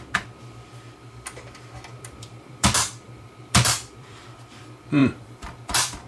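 Hands tapping and knocking on an opened Pioneer PD4300 CD player while the disc spins: about ten sharp, separate taps, the loudest around two and a half and three and a half seconds in, over a faint steady hum. The tapping is a check for an intermittent electrical fault that leaves the player reading the disc but silent.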